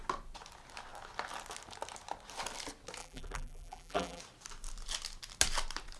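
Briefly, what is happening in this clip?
Trading card pack wrappers being torn open and crinkled by hand.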